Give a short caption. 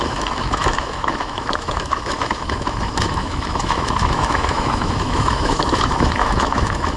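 Mountain bike rolling along a narrow gravel singletrack: tyres crunching over stones, with the bike's parts rattling and clicking over the bumps.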